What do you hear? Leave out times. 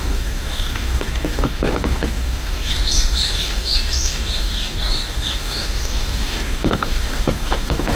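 Steady rain falling on trees and paths.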